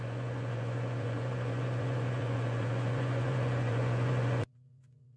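Bridgeport vertical milling machine running with its spindle turning a drill bit clear of the work: a steady motor hum with a hiss over it, growing slightly louder, then stopping abruptly about four seconds in, leaving a faint hum.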